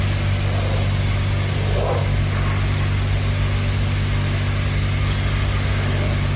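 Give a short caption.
A steady low mechanical hum, like a motor running, holding the same pitch throughout.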